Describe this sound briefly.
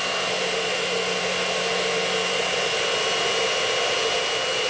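Minuteman explosion-proof industrial vacuum with a sealed, non-sparking motor running steadily at full suction while picking up flour. It has a constant hum with a thin high whine over a dense rush of air.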